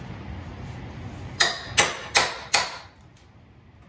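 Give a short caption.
Steel hammer tapping on a pry bar at the edge of a tiled countertop.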